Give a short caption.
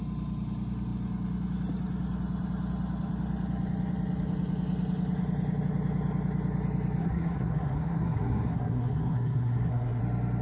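Old coach bus engine running steadily at low speed.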